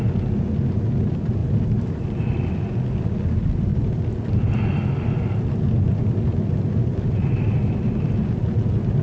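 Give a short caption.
Steady low road rumble of a van heard from inside, the engine and tyres going at a constant speed.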